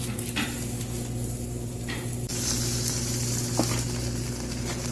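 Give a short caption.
Tortilla kebab wraps sizzling on a hot ridged grill pan.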